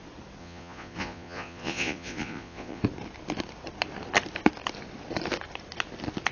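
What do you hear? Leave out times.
Close-miked chewing of M&M's candy.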